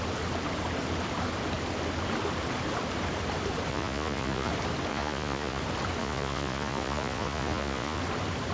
初英親水生態公園, Ji'an Township - Small streams
Very Hot weather, Small streams
Zoom H2n MS+XY